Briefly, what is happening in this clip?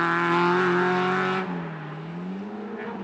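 Peugeot 309 GTI16 rally car's 16-valve four-cylinder engine revving hard through bends, its pitch climbing and dropping with gear changes and lifts. The sound is in several passes broken by sudden cuts.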